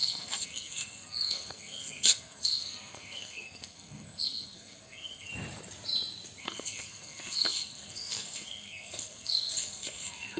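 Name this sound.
bird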